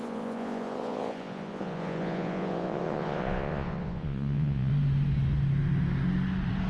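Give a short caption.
Audi Quattro rally car's turbocharged five-cylinder engine at full effort on a tarmac stage, revving up and dropping back at each gear change over several fast passes.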